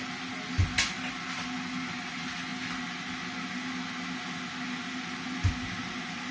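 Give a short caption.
Wire-haired fox terrier pushing at a kitchen cupboard door beside the fridge.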